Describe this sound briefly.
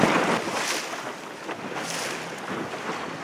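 Wind buffeting the microphone over water rushing and splashing past a sailboat under way, gusting unevenly.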